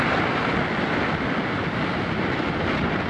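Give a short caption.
Strong onshore wind, force 6, buffeting the microphone over North Sea surf breaking and washing up the beach, a steady rushing noise with no let-up.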